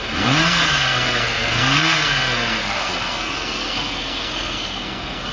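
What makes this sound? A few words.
chainsaw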